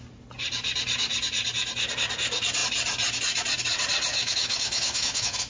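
A pen tip scratching on paper in quick back-and-forth shading strokes, several a second. The strokes start about half a second in.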